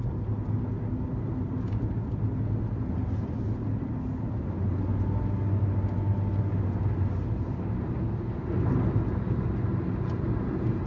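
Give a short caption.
Car cabin sound.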